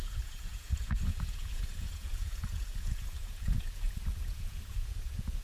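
Footsteps on a wooden boardwalk with low rumbling handling noise from the hand-held camera, and one sharp knock about a second in.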